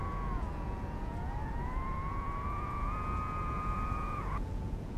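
DJI FPV quadcopter's motors and propellers whining in flight: several close pitches that dip and then climb, over a steady low rush of air. The whine cuts off suddenly about four and a half seconds in.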